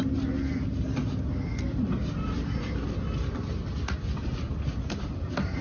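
Heavy cleaver chopping shark meat against a wooden chopping block: about half a dozen sharp knocks at irregular intervals, over a steady low rumble of background noise.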